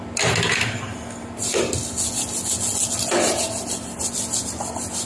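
A toothbrush scrubbing a small circuit board with quick back-and-forth strokes, several a second, making a dry scratchy rubbing. There are a few louder knocks among the strokes.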